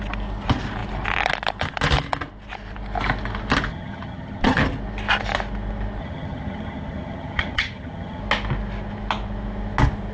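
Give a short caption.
Large chef's knife cutting through a crayfish's hard shell and knocking on a plastic cutting board: sharp, irregular knocks and cracks.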